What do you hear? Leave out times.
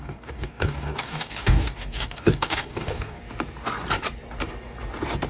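Cardboard boxes and packaging being handled and set down: scattered clicks, taps and light rustles at an uneven pace.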